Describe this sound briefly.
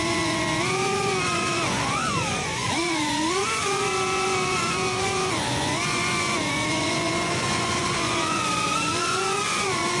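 FPV quadcopter's brushless motors and propellers whining, heard through the onboard Caddx Tarsier camera's microphone. The pitch wavers up and down with the throttle.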